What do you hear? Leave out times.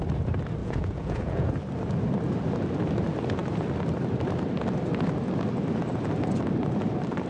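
Hoofbeats of several Mongolian horses galloping, mixed with wind rushing over the microphone.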